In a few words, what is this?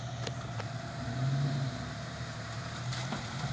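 car engine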